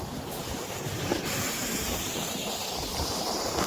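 A plastic sled dragged across snowy ice, a steady scraping hiss, with a sharp click near the end.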